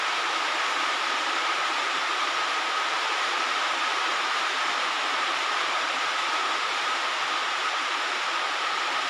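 Steady sizzling hiss of cooking oil frying egg-and-sausage rolls in an aluminium 14-hole sostel pan, with a steady high tone running through it.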